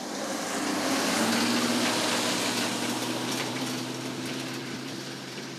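Pickup truck driving past on a gravel road and moving away: a steady engine hum with tyres crunching on the gravel, loudest about a second in, then slowly fading.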